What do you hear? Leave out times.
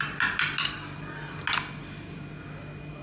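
Metal spoon clinking against a ceramic bowl of beaten egg.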